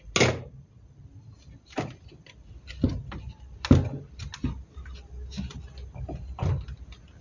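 Hard plastic clicks and knocks from the body unit of a Bolde Smart Hoover Aquaman cordless wet-dry floor cleaner being handled and seated, about six at irregular intervals, the loudest about half a second in and again about three and a half seconds in.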